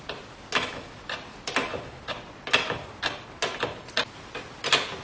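A run of sharp clicks and knocks, roughly two a second, from parts of a restored wooden hand-cranked clothes wringer being handled and fitted together.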